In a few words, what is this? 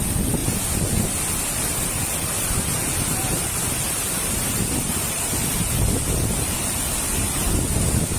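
waterfall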